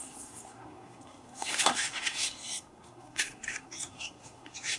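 Paper and cardboard rubbing and scraping as a softcover project book is slid out of a snug cardboard box: a run of faint, short scratchy rustles, the loudest about two seconds in.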